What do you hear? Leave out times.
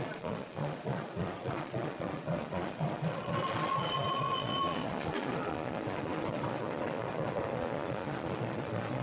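Steam locomotive at work.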